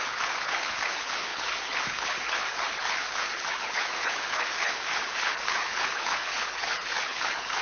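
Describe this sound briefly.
Audience applauding steadily, a dense even clapping that starts abruptly and keeps up without letting off.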